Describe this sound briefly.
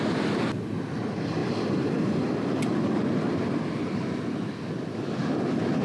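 Sea surf washing ashore in slow swells, with wind rumbling on the microphone.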